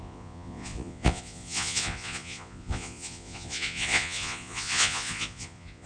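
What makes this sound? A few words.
paper pages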